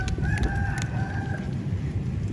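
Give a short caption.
Cats eating dry kibble off paper, with scattered short clicks of crunching and rustling over a steady low rumble.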